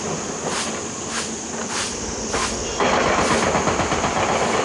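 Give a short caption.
Demolition machinery (JCB excavators) breaking up a stone building, with two loud, rough bursts of crashing and rattling.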